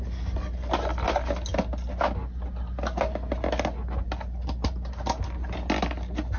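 Scattered light clicks and taps of a plastic G scale caboose body and lid being handled and pressed into place.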